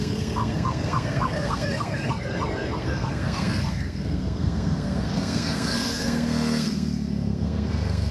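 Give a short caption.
Motorcycles riding past one after another in a long column, their engines running continuously, with the pitch dropping as each close bike goes by.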